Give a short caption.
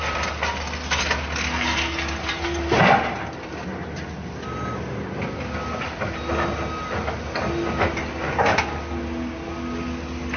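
Demolition excavator at work: its diesel engine runs steadily, and its hydraulics whine on and off.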